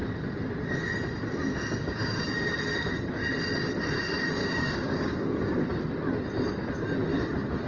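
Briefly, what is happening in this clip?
Green Line express passenger coaches rolling past on a curved track with a steady rumble.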